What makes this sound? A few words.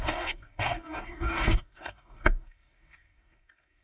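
footsteps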